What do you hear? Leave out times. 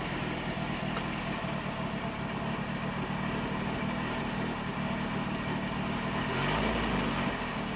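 1970 Bedford CA Debonair camper van's petrol engine idling, heard from inside the cab.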